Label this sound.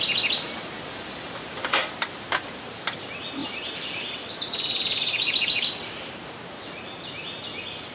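bird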